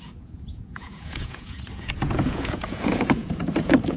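Gear being handled on a kayak: scattered sharp clicks and knocks, getting busier about halfway through, with one sharp knock near the end.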